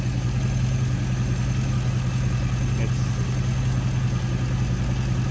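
2003 GM full-size SUV's V8 engine idling steadily, with a constant low hum.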